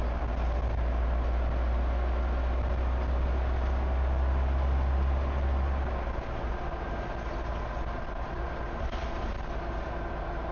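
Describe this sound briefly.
Scania OmniCity single-deck bus heard from inside the saloon while driving along at speed: a steady engine and drivetrain drone with a deep rumble and a rising and falling whine over road and tyre noise.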